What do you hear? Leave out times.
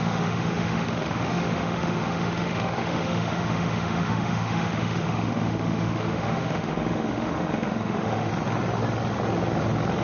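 Helicopter running on the ground, with a steady rotor thrum over the engine's rush and a high turbine whine.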